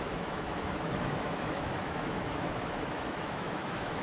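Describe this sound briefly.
Lake Superior waves washing steadily against a rocky shoreline, a continuous surf that swells and eases gently, with wind blowing over it.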